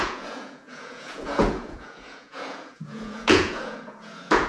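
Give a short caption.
Burpees on rubber gym flooring.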